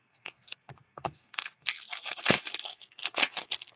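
Trading cards and their plastic packaging being handled: a run of short, irregular crinkles and rustles, loudest around the middle, with one sharp click.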